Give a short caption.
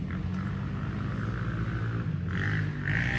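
Side-by-side UTV engine running steadily under way.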